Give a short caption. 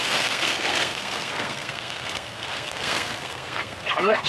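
Rustling and crinkling of gear and a bag being handled on dry leaf litter.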